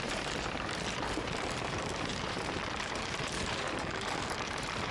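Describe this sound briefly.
Steady rushing noise with no pitch or rhythm, spread evenly from low to high.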